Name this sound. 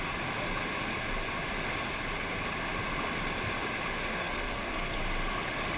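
river rapid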